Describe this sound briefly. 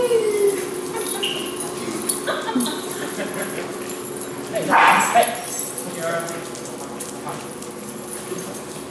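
Several dogs playing together, giving scattered short barks, yips and whimpers.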